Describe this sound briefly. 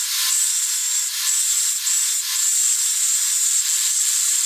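Angle grinder with a thin abrasive disc grinding a steel rod into a blade tip: a steady hissing, grating whine of the spinning disc on metal.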